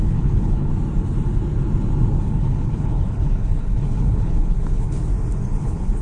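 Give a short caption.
Road noise inside a moving car's cabin.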